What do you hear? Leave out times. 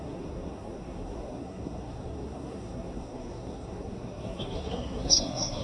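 Birds chirping over a steady low background rumble.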